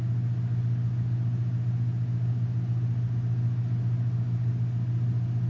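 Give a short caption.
A steady low hum that does not change, with a few faint overtones.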